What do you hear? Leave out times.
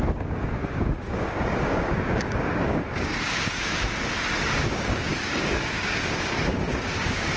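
Wind rushing over the microphone of a camera mounted outside a moving car, mixed with the hiss of the tyres throwing up spray from floodwater on the road.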